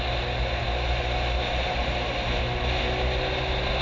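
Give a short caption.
Small boat's engine running steadily at speed, with water and wind rushing past.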